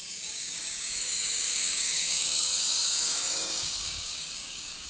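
Small quadcopter drone's propellers whining as it flies in close to the microphone. The high buzzing whine swells to its loudest about halfway through and fades again, with a lower hum sinking slightly in pitch as it passes.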